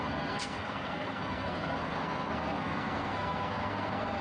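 Non-turbocharged EMD two-stroke diesels of Southern Pacific SD7 locomotives working under load as they drag a heavy cut of freight cars: a steady engine drone, slowly growing louder. A short hiss sounds about half a second in.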